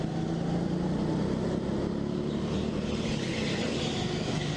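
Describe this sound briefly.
Racing kart engine running hard.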